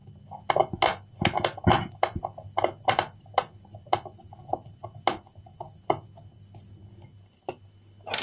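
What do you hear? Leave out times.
Screwdriver working on the small screws of a circuit board inside a plastic autopilot housing: irregular sharp clicks, taps and small scrapes of metal on screws and plastic as the board is unscrewed and handled, over a faint low hum.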